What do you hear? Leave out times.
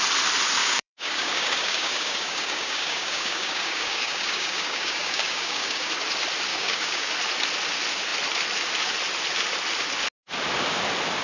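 Small mountain-stream cascades tumbling over rock ledges: a steady rush of falling water.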